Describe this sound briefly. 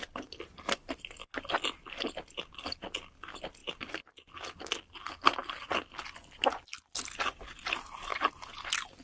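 Close-miked chewing and biting of sauce-coated noodle wraps.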